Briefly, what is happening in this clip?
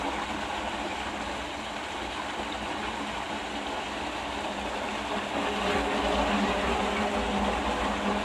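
Water rushing and swirling steadily in a strong whirlpool vortex, with a faint low hum underneath.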